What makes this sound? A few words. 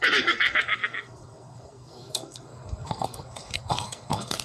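chewing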